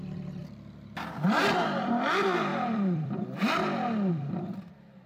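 Ferrari 488 Spider's twin-turbo V8 idling, then blipped three times in quick succession from about a second in. Each rev climbs fast and falls back toward idle.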